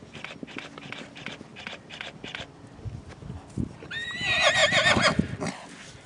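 Chestnut yearling colt whinnying loudly about four seconds in, one quavering call lasting about a second and a half, with the thud of his hoofbeats as he gallops on grass.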